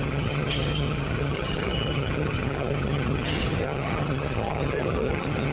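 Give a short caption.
A stationary ambulance's engine idling steadily under the murmur of a crowd.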